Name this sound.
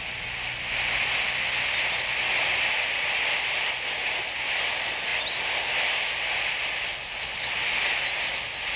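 wind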